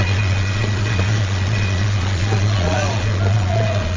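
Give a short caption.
Steady low hum of the zoo's ride train running as its open passenger car rolls along, with scattered voices of riders.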